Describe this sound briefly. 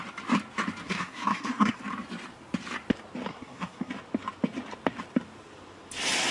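Crackling and popping in a hot iron wok over a wood fire.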